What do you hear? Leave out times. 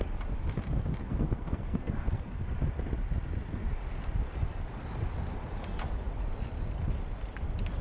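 Wind buffeting the action camera's microphone on a moving bicycle, a steady low rumble.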